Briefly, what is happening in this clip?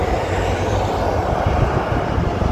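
Jet engines of a Boeing 737-800 airliner running steadily as it taxis along the runway, heard from outside the airfield fence. Wind buffets the microphone with a low rumble.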